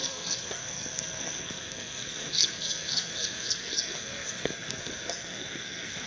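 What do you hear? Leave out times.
Outdoor chorus of frogs and insects calling in a wet field.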